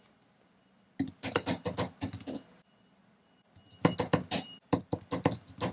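Computer keyboard typing in two runs of quick keystrokes: a short run about half a second in, then a longer run from about three and a half seconds in.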